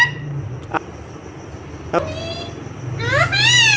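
Rose-ringed parakeet mimicking a cat's meow: a meow right at the start, a short note with a click a little past two seconds in, and a longer rising-then-falling meow near the end.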